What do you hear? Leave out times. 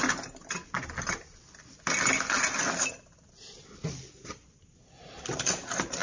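Plastic zip-lock bag crinkling as it is handled, in several bursts, with scattered light clicks and taps.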